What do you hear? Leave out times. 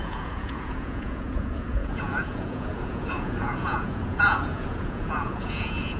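City street ambience: a steady low rumble of road traffic.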